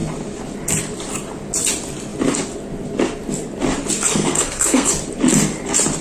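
Close-miked eating sounds: wet chewing and lip-smacking with sharp crunchy clicks from mouthfuls of rice, chicken and cucumber, coming thicker in the second half. There is a brief low hum through a full mouth near the start.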